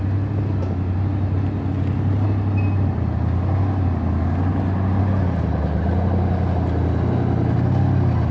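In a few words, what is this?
buggy engine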